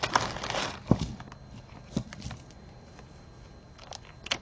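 Beaded jewelry being handled and set down: a quick run of small clicks and rattles in the first second or so, then a few scattered single clicks.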